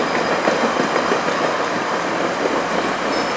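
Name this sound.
train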